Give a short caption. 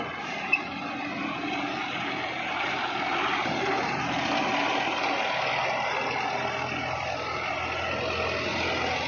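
Farm tractor's diesel engine running steadily under load while working a tipping trolley, its note shifting several times.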